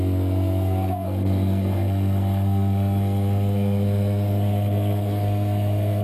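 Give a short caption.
Citroën 2CV race car's air-cooled flat-twin engine running hard at high, steady revs, heard from inside the cabin.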